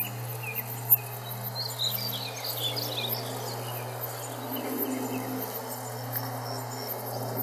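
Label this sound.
insects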